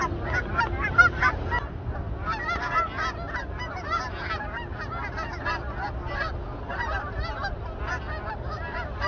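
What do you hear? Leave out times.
A large flock of geese passing overhead, many overlapping honking calls.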